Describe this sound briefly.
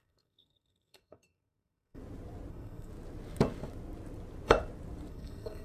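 Metal fork clinking against a ceramic plate as it cuts through a slice of no-bake cheesecake.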